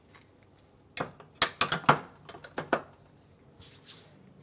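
A cluster of sharp knocks and clinks between about one and three seconds in, as a kitchen jar, spoon and other utensils are handled and set down on a countertop. Then a soft brushing of hands rubbed together near the end.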